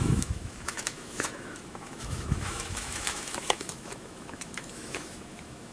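Plastic comic-book bags crinkling and clicking as bagged comics are handled and pulled from a box, with a soft thud right at the start and another about two and a half seconds in.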